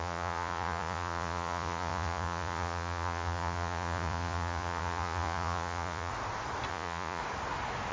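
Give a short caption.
Crickets chirping in a steady high-pitched trill that breaks off briefly now and then, over a low even background hiss.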